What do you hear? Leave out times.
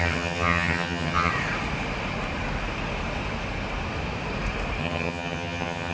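LMS Black 5 4-6-0 steam locomotive and its support coach moving slowly away, a steady rumble and hiss that gradually fades.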